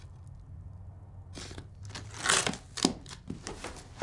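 Cardboard shipping box being opened: packing rustling and crinkling in several short bursts, starting about one and a half seconds in.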